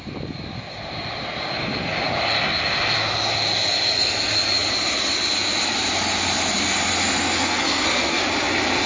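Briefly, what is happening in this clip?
Airbus A400M's four turboprop engines and propellers flying a low pass.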